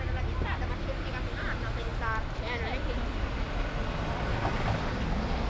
Ascolto il tuo cuore, città. I listen to your heart, city. Several chapters **SCROLL DOWN FOR ALL RECORDINGS** - It’s seven o’clock with bells on Tuesday in the time of COVID19 Soundwalk
"It’s seven o’clock with bells on Tuesday in the time of COVID19" Soundwalk
Chapter LXXXVII of Ascolto il tuo cuore, città. I listen to your heart, city
Tuesday, May 26th 2020. San Salvario district Turin, walking to Corso Vittorio Emanuele II and back, seventy-seven days after (but day twenty-three of Phase II and day ten of Phase IIB and day four of Phase IIC) of emergency disposition due to the epidemic of COVID19.
Start at 6:51 p.m. end at 7:17 p.m. duration of recording 26’09”
The entire path is associated with a synchronized GPS track recorded in the (kmz, kml, gpx) files downloadable here: